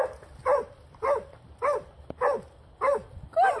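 A dog barking steadily, seven barks at a little under two a second, with higher, wavering yelps near the end. It is the demanding bark of a dog that barks whenever its walker stands still for too long.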